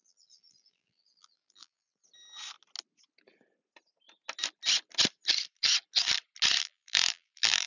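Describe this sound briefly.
Cordless drill boring a pilot hole through thin wooden frame battens in two steady runs.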